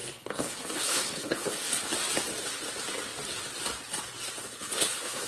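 Packaging rustling as hands dig the next item out of a cardboard box, with many small clicks and crinkles throughout.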